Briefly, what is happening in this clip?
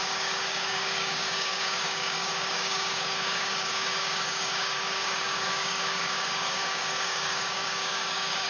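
Marine One, a Sikorsky VH-3D helicopter, running on the ground with its twin turboshaft engines. The sound is a steady, unchanging turbine whine and hum over a loud rushing noise.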